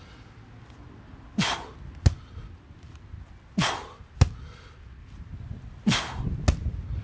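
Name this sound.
sandbag exercise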